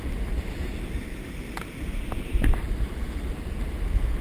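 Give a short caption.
Water sloshing as a wooden-hoop landing net is worked in a river, over low rumbling handling noise. There are a few sharp knocks.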